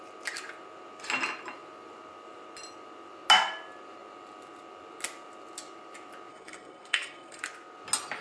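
Raw chicken eggs cracked one by one against the rim of a glass bowl: a series of separate sharp taps and knocks, the loudest about three seconds in. Near the end a fork starts clinking quickly against the glass, beating the eggs.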